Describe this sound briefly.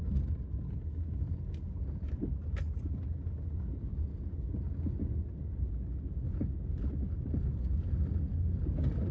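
Car driving, heard from inside the cabin: steady engine and road noise on a paved road.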